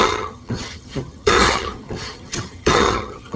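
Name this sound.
breathing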